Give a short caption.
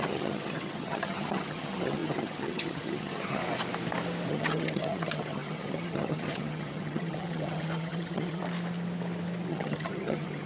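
Footsteps going down stone steps: irregular scuffs and taps, with a faint steady low hum underneath.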